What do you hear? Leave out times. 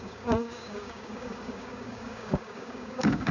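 A honey bee swarm buzzing steadily around a hive box as the bees settle onto it, broken by a few sharp close knocks.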